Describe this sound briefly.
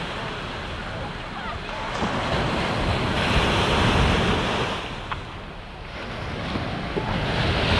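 Small waves breaking and washing up a sandy beach.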